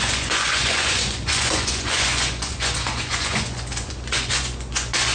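Small plastic zip bags of diamond painting drills crinkling and rustling as they are handled, with light taps as they are set down on a wooden table, in irregular bursts. A faint steady hum runs underneath.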